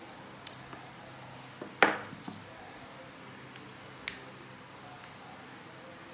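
Steel pliers and tweezers clipping and picking at a thick, overgrown toenail: a few sharp snips and clicks, the loudest a crack about one and a half seconds in with a brief ring after it.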